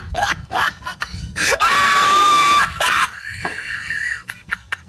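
A person laughing in short bursts, then a loud, high-pitched scream held for about a second, about two seconds in, followed by quieter squeals and a few clicks.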